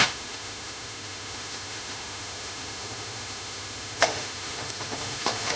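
Chopped onion and garlic sizzling steadily in hot oil in a steel kadhai, with a metal spatula scraping the pan once just after the start and several times in the last two seconds as the onions are stirred.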